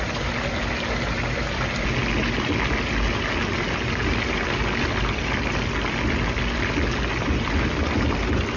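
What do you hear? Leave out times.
Batter-coated chicken thigh pieces deep-frying in a wok of hot oil: a dense, steady sizzle and bubbling.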